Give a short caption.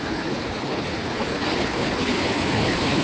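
Lionel O-gauge model trains running on tubular three-rail track.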